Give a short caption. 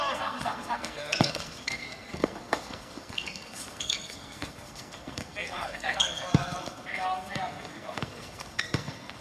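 Players calling out to each other during a seven-a-side football match, with the sharp thud of the ball being kicked a few times.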